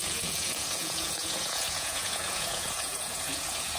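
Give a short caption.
Country chicken pieces frying in oil in a pan: a steady sizzle with faint scattered crackles.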